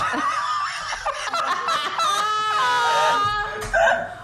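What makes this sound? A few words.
laughter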